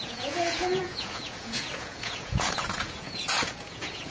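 Chickens clucking in short calls, with a couple of short sharp noises in the second half.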